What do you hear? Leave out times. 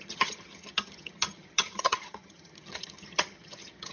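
A spoon stirring thick chili of beans, tomato and meat in the Fissler multipot's inner pot: wet, irregular scraping with sharp clicks of the spoon knocking the pot.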